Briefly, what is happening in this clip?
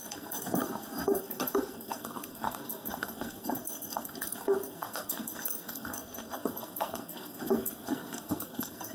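A dog eating dry kibble from a plastic slow-feeder bowl: irregular crunches, clicks and knocks as he chews and noses the bowl around on the tile floor.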